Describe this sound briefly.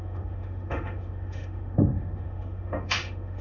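Steady low electrical hum of a room.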